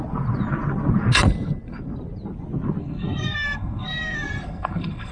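Two short, pitched animal calls, one right after the other, each falling slightly in pitch, heard over low thumps of movement and a sharp click about a second in.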